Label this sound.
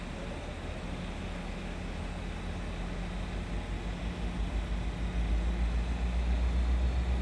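train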